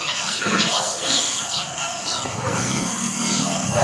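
Pigs grunting faintly in their pens, with a longer low grunt in the second half.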